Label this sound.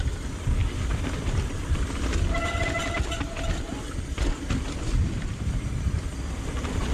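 bike brakes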